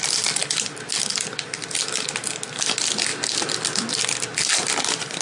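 Foil wrapper of a Topps Chrome baseball card pack being torn open and crinkled by hand: a quick, irregular crackle that gets louder near the end.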